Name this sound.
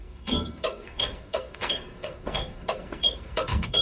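indicator flasher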